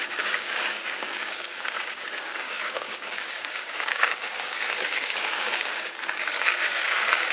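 Mountain bike being ridden over a rocky slickrock trail: a steady rush of tyre and trail noise with scattered sharp clicks and rattles from the bike.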